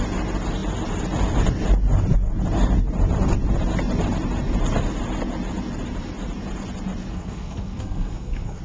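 Road and engine noise heard from inside a moving car on a wet road: a steady low rumble that fades over the second half.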